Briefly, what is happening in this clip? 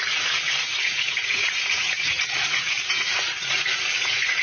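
Prawns shallow-frying in hot oil in a kadai: a steady crackling sizzle with many fine pops.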